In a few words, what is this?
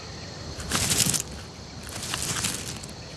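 animal calls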